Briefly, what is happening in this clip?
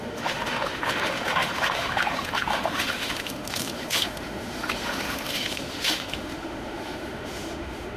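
Water trickling and splashing in short bouts, with a few sharp clicks in between.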